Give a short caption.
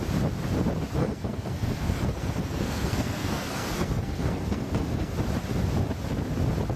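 Floodwater of a typhoon-swollen river in spate, a steady, dense rushing roar.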